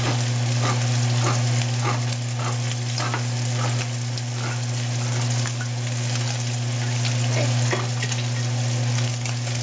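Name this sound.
frying food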